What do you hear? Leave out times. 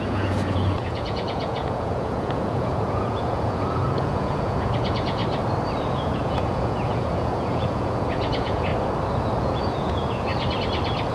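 Outdoor ambience: small birds chirping and trilling now and then over a steady background hiss.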